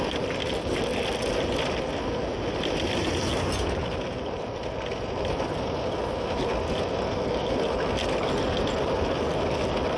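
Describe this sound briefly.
Motorcycle running steadily while being ridden over a rough dirt road, engine and road noise blended together.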